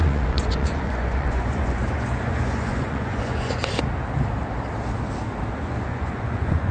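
Steady roar of heavy traffic on a busy main road close by, with a couple of short clicks about half a second in and again about four seconds in.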